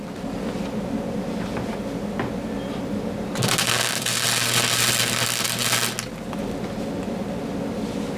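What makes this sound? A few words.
welder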